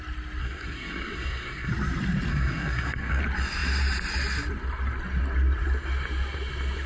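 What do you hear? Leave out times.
Scuba diver breathing through a regulator underwater.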